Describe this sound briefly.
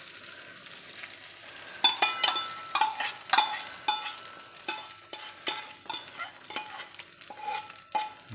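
Beaten eggs sizzling in hot oil and frying onions in a kadai.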